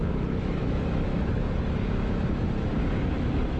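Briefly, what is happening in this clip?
Bajaj Pulsar NS200 single-cylinder motorcycle engine running under way, its pitch gently rising and falling with the throttle, over steady road and wind rush.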